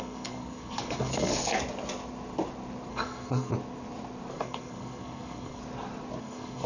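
Kittens' paws tapping and knocking against a computer monitor and desk, irregular light taps with a short scuffle about a second in and a louder thump about three seconds in.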